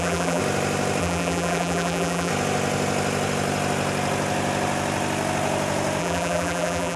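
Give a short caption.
Mitsubishi 4D-series four-cylinder diesel engine running steadily, driving the dynamo that powers the boat's fishing lamps.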